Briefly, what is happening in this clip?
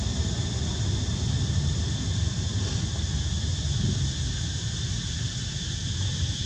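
Steady outdoor ambience: a continuous high insect drone over a low rumble.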